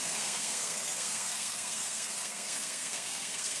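Tap water running steadily in a bathroom. It is controlled by the sink faucet, which abnormally also works the bathtub's water supply; the cause of this cross-connection is not yet known.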